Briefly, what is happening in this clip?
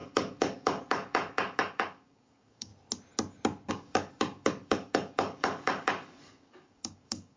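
Small upholstery hammer tapping domed decorative upholstery nails through fabric into a wooden chair frame.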